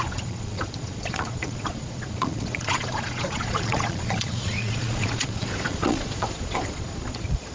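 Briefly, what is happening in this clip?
A boat motor humming steadily and low at slow trolling speed.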